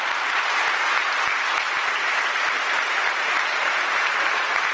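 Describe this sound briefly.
Large audience applauding steadily in a big hall.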